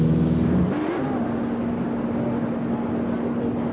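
Boat engine running steadily. About a second in, the recording cuts to a different steady engine hum over a hiss of wind and water.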